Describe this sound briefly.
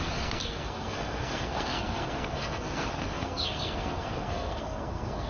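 Handling noise over a steady hiss.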